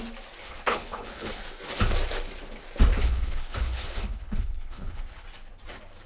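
Clear plastic bag crinkling and rustling as a printer is pulled out of it, with handling bumps, the loudest about three seconds in.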